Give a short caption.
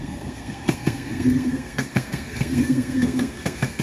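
VR Sm3 Pendolino electric train passing at close range, its wheels clicking over rail joints and points.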